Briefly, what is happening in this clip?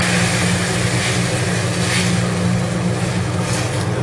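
White wine sizzling as it hits a hot stainless sauté pan of vegetables over high heat, a steady hiss that slowly dies down, over a low steady hum.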